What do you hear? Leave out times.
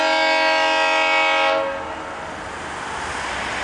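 Norfolk Southern locomotive's multi-chime air horn blowing for a grade crossing: a run of long blasts with a couple of short ones between them. Between blasts, the rumble of the approaching train swells.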